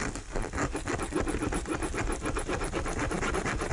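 Hands tearing apart a giant Philly cheesesteak on its thick roll: a dense run of small crackles and rustles as the bread and filling are pulled apart.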